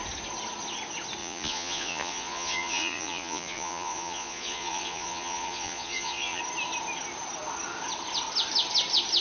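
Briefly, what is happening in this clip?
Bush ambience.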